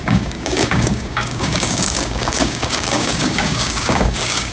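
Packaging crinkling and rustling in the hands as a Yu-Gi-Oh! mystery box is handled, in irregular crackles with a few sharper clicks.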